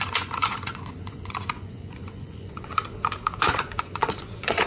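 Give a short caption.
Hard plastic clicks and clatter from a toy garbage truck being handled.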